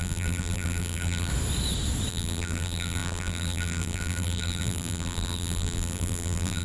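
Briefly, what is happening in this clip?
Outdoor ambience.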